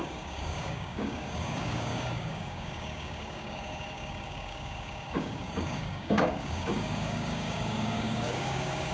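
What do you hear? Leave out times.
Diesel engine of a 2006 International 4400 truck running steadily to drive the hydraulics of an Altec digger derrick while its boom is worked.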